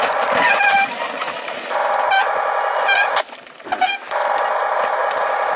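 Mountain bikes rolling down a dirt trail: a steady buzzing rattle of tyres and frames, with short high squeals from the brakes about half a second in and twice more a little past halfway.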